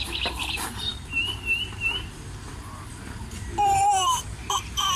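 A baby's high-pitched squeals and babbling, in two loud bursts: one about three and a half seconds in that falls in pitch, and a wavering, rising one near the end.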